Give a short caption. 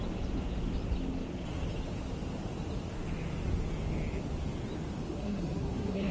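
Distant low rumble of a steam locomotive, LMS Black Five 4-6-0 No. 45212, running light engine.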